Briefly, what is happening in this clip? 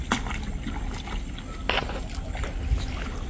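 Water sloshing and splashing as a plastic bucket is dipped and swished in shallow pond water, with scattered short splashes, over a low wind rumble on the microphone.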